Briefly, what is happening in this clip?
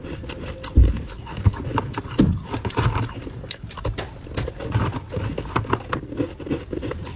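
Frozen ice balls dusted with matcha powder being bitten and chewed: many sharp, irregular crunches in quick succession.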